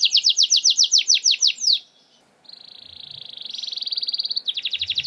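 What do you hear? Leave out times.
Domestic canary singing long, high, rapid rolling trills in the fast 'nembak' style.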